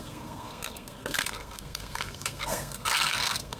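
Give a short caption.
Raw blue crab shells being prised off and broken apart by hand: a run of sharp cracks and snaps.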